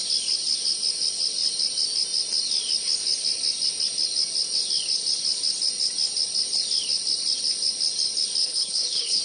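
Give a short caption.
Loud, steady insect chorus.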